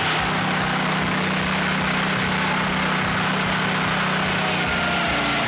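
Portable circular-blade sawmill running and sawing lengthwise through a large log, a loud, steady mechanical noise. Its low hum holds steady through the cut and changes about five seconds in, as the blade comes out of the log.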